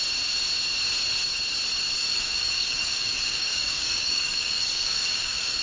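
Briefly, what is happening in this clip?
F-15 Eagle twin turbofan jet engines running with a steady, high-pitched whine.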